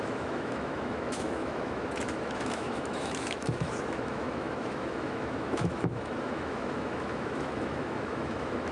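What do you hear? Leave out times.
Steady rushing fan noise of a laminar flow hood blowing through its HEPA filter.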